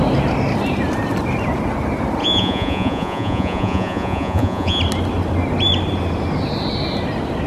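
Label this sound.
bird call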